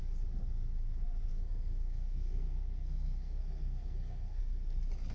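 Steady low rumble inside a car cabin as the car drives slowly through shallow floodwater.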